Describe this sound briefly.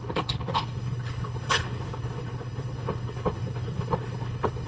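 Phillips screwdriver backing out the metal mounting screws of an electrical outlet.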